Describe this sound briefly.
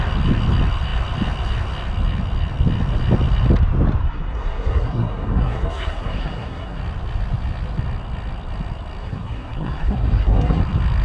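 Steady low rumble of wind and road noise while riding a bicycle outdoors, swelling and fading irregularly.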